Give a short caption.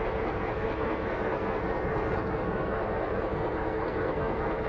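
Diesel locomotive running steadily at a standing passenger train, a constant engine hum over a low rumble.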